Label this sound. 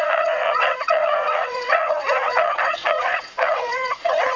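beagle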